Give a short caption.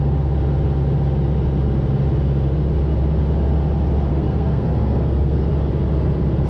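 Van's RV-8 single-engine piston aircraft's engine and propeller droning steadily in flight during a low approach over the runway.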